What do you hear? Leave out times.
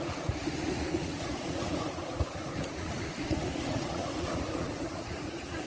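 Small waves breaking and washing over the sand at the water's edge, a steady noisy wash with an uneven low rumble underneath.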